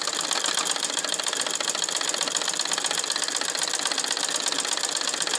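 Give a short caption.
Crosley treadle sewing machine, driven by a belt from the foot treadle, running steadily and stitching fabric: a rapid, even clatter of the needle mechanism that keeps up without a break.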